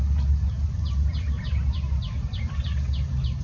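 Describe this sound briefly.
Birds calling in several runs of quick, dry chirps.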